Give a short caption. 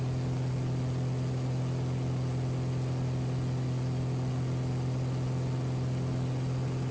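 Light aircraft's piston engine and propeller running steadily during the climb-out after takeoff, heard from inside the cabin as a loud, even drone with a deep hum.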